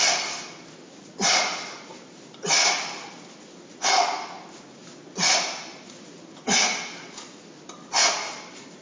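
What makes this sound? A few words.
breathing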